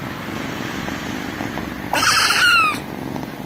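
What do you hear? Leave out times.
Kittens purring: a steady, soft low rumble.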